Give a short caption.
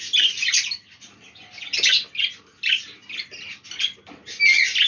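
Budgerigars chirping and chattering in quick, high, irregular calls.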